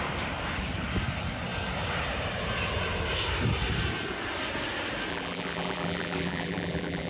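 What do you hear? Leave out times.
Boeing 747's four jet engines passing low overhead on landing approach.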